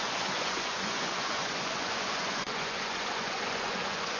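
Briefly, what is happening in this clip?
A high, pulsing insect trill with a few sharp clicks.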